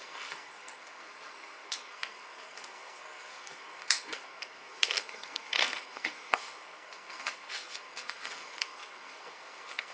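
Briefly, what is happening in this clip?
Popping candy crackling inside a closed mouth: irregular sharp pops and clicks.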